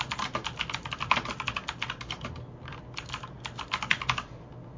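Typing on a computer keyboard: rapid runs of keystrokes, with short pauses about two and a half seconds in and again near the end.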